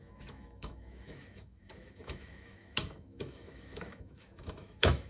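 Scattered plastic clicks and knocks from the blue printhead latch of an HP Ink Tank 319 printer being handled and pressed down onto the print carriage, with the loudest sharp snap about four and a half seconds in.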